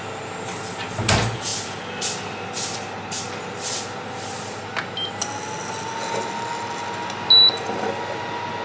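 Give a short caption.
Oil heating in a nonstick frying pan on the stove, with scattered faint crackles over a steady background hum.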